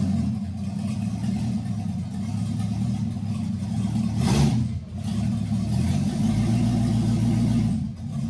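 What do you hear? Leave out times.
The 1967 Chevy van's engine running as the van drives slowly under its own power, its note rising and falling with the throttle. The exhaust is not yet fully routed.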